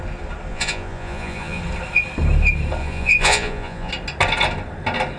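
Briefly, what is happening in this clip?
Rusty city bicycle (mamachari) rattling and creaking as it is ridden: irregular sharp metallic clicks and clanks.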